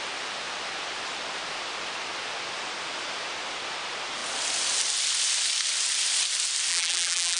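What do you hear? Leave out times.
Steady rush of a snowmelt waterfall cascading over rocks, shifting in level a few times.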